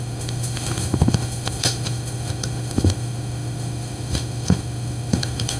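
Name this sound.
rubber band loom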